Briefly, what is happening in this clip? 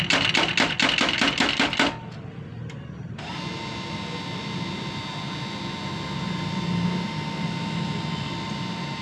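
HP LaserJet laser printer running with a steady hum.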